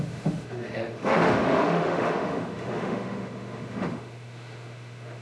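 Large acrylic wet-dry trickle filter being pushed and scraped into the opening of a wooden aquarium stand in a tight squeeze. A rubbing slide starts about one and a half seconds in and fades, and a single short knock follows a couple of seconds later.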